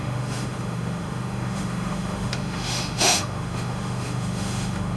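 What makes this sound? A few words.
sniff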